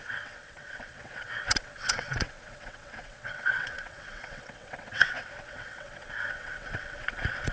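Mountain bike riding fast down a dirt singletrack, heard from a camera mounted on the bike or rider: a steady rush of wind and tyre noise with sharp knocks and rattles as the bike hits bumps, the loudest knock about four and a half seconds in.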